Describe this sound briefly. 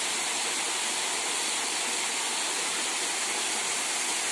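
Waterfall cascading down steep rock slabs: a steady, dense rush of falling water.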